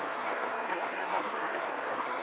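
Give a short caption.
Mountain stream flowing over rocks: a steady, even rush of water with no pauses or separate splashes.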